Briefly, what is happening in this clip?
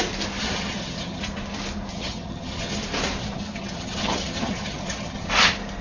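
Scattered metal clanks and clinks as a plastic-wrapped engine is handled and mounted on a steel engine stand, with the wrap crinkling, over a steady low hum.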